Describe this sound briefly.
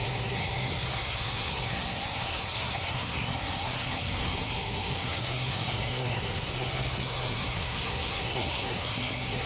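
Homemade band sawmill running steadily while its blade saws through a waru log: a constant low hum from the drive under an even hiss of cutting, with no change in level.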